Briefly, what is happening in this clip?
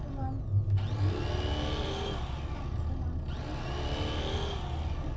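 Electric carving knife motor buzzing steadily as it cuts through a rack of smoked pork ribs.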